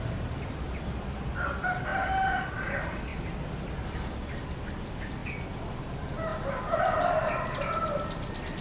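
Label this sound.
birds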